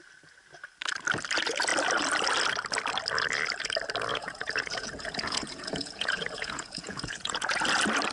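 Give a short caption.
Sit-on-top sea kayak being paddled: water sloshing along the hull, with scattered sharp splashes from the paddle strokes.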